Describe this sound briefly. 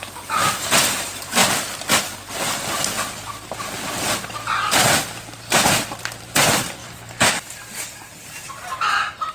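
Chickens clucking.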